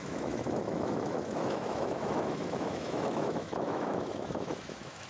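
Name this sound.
van engine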